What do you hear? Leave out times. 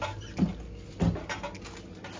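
Small clicks, taps and rustles of objects being handled.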